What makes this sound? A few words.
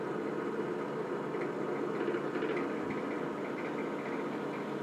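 drill press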